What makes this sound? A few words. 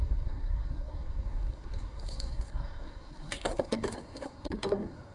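fish grip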